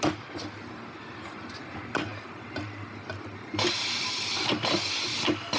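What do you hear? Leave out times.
Tyre changer at work while a new tyre is fitted to an alloy wheel. There are a few knocks as the tyre is handled onto the rim.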